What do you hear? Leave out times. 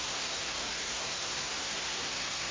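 Loud, steady static hiss, like white noise, filling the whole track with no speech audible.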